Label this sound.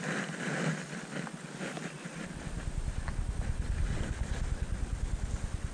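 vehicle engine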